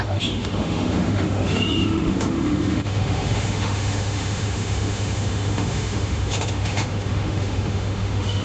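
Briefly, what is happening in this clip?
Eatery and street ambience: people's voices over a steady low hum, with road traffic noise.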